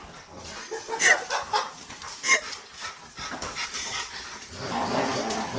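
A chocolate Labrador and a pit bull puppy at play: two short high yips about a second and two seconds in, then a sustained play-growl from about four and a half seconds in.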